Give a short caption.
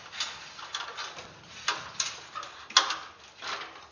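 Irregular metallic clinks and rattles as a garage door's steel lift cable is worked up between the door and the jamb brackets.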